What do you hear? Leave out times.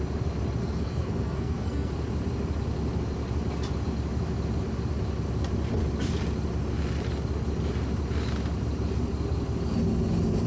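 Caterpillar C13 ACERT diesel engine of a transit bus running, heard from inside the bus, with a ZF automatic transmission.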